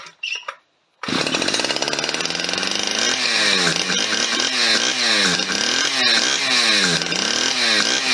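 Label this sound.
chainsaw engine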